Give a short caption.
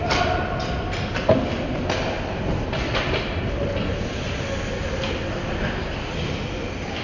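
Ice hockey game sounds in an indoor rink: skates on ice, sharp stick and puck clacks, and players' voices carrying across the arena.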